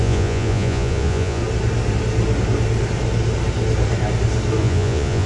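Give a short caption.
Steady low background hum of a large indoor space.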